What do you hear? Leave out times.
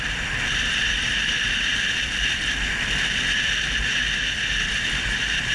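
Steady wind rush and road noise from a moving motorcycle, picked up by a helmet-mounted camera, with a constant low rumble underneath.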